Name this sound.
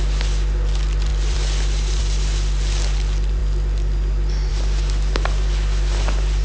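dishes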